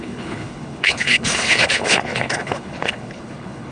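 Rubbing and scraping of hands moving a soft tape measure over a chunky yarn blanket, starting about a second in and dying away about three seconds in, with a few light clicks.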